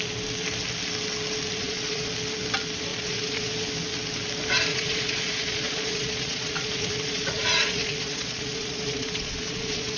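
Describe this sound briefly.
Walleye fillets sizzling on a hot Blackstone flat-top griddle.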